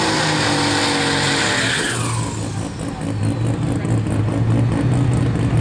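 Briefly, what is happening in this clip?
Pickup truck engine held at high revs during a burnout, its pitch rising slowly over a loud hiss of spinning tyres.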